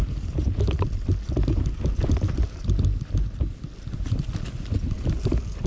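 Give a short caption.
Electric mountain bike riding fast down a dirt forest trail: tyres rumbling over the ground and wind buffeting the microphone, with frequent quick knocks and rattles from the bike over bumps.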